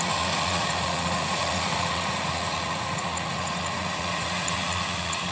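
Kubota DC-93 combine harvester's diesel engine and threshing machinery running with a steady low drone while cutting rice. It is being run gently rather than pushed hard.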